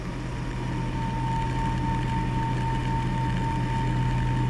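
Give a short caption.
Mill-turn lathe spindle spinning a heavy cast iron brake-rotor blank up to speed while a boring bar roughs out the bore dry, without coolant.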